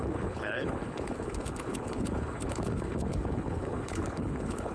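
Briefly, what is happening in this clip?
Wind rushing over the microphone with a low rumble from a Ninebot self-balancing scooter's wheels rolling steadily over rough, cracked asphalt.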